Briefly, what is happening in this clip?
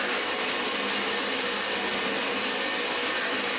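Vapor blasting gun spraying a water-and-abrasive slurry driven by compressed air onto a cylinder head inside the blasting cabinet: a loud, steady hiss.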